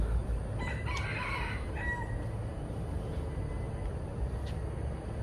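A rooster crows once, about half a second in, for about a second and a half, over a steady low rumble.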